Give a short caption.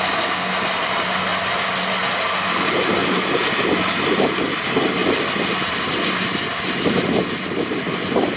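Kubota DC70 rice combine harvester working under load: a steady diesel engine drone mixed with the rushing, rattling noise of its cutting header and threshing machinery.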